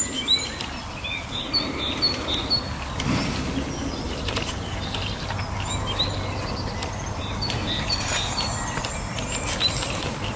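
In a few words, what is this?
bird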